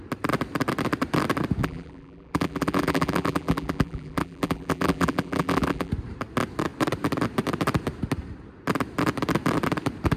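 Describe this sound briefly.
Fireworks display going off: a few separate heavy bangs.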